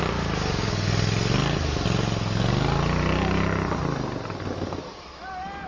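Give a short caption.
Lifted Wheel Horse mud mower's engine revving up and down over and over as the tractor churns through deep mud and water.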